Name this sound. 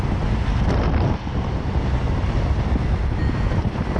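wind noise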